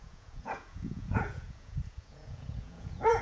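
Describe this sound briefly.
English pointer barking on guard.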